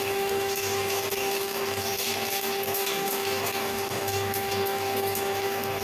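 Whole spices and chopped garlic sizzling and crackling in hot mustard oil in a pressure cooker: the tempering (tadka) stage. The sizzle is a steady hiss scattered with small pops, over a steady hum.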